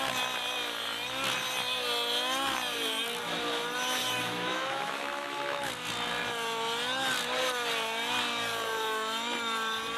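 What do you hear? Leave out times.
SAB Goblin 700 nitro RC helicopter's engine running at high revs as the helicopter is pushed through hard aerobatics.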